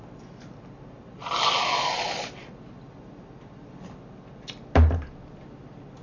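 Aerosol whipped-cream can sprayed once, a loud hiss lasting about a second. About five seconds in comes a single heavy thump, the loudest sound.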